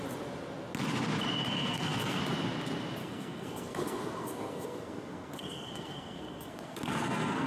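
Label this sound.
volleyball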